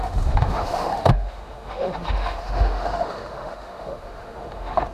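River water sloshing and splashing around a stalled motorcycle as it is pushed out of a deep crossing, loudest at the very start, with a sharp knock about a second in. No engine is running: the flooded bike won't start.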